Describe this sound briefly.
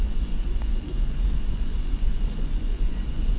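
Steady evening chorus of crickets and other insects.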